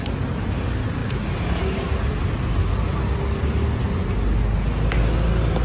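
Outdoor street ambience: a steady low traffic rumble that grows heavier in the last couple of seconds, with a few faint sharp clicks.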